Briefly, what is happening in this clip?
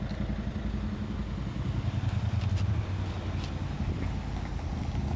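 BMW M5's V10 engine idling steadily through an Eisenmann aftermarket exhaust.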